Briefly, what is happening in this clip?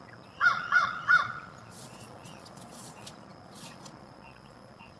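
Crow cawing.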